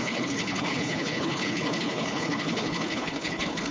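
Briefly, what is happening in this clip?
Floor-standing drill press running.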